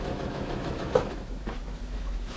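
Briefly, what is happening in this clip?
Janome electric sewing machine stitching a seam through jacket fabric.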